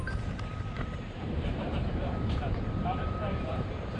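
Outdoor city ambience: a steady low rumble of traffic, with faint voices and a faint thin high tone that comes in twice.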